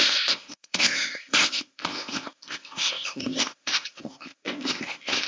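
Packaging handled by hand as an item is unwrapped from its box: a run of short, irregular rustling and crinkling noises.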